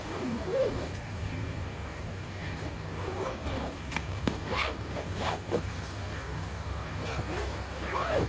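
Tent door zipper being pulled shut in several separate short zips, with a steady low hum underneath.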